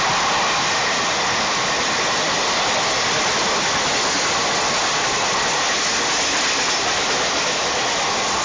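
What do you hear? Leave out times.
Two trains running side by side at about 95–100 km/h.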